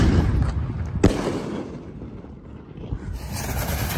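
A 60-gram-style consumer mortar shell (Winda Absolute Power) climbs with a hissing silver tail, then breaks with one sharp bang about a second in. Near the end the next tube spits a hissing shower of sparks and gives a low thump as it fires.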